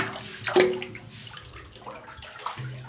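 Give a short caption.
Hands splashing and scooping through shallow water on a tiled floor while grabbing fish, in irregular splashes.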